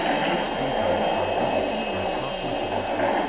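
Ambient meditation soundscape: high, tinkling wind-chime tones at scattered pitches over a steady, even wash of noise.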